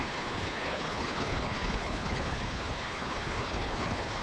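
Handheld gas blowtorch flame running with a steady rushing hiss, heating a copper Yorkshire fitting evenly all round so its built-in solder ring melts and seals the joint.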